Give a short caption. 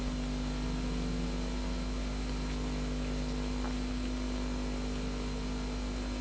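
Steady electrical mains hum with hiss on the recording.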